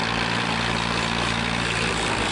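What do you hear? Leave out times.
Massey Ferguson 240 tractor's three-cylinder diesel engine labouring to pull a heavily loaded sugarcane trolley.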